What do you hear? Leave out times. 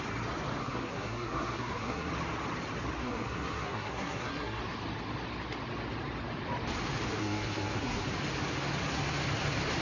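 Steady motor vehicle noise: a low rumble with road hiss, holding level throughout.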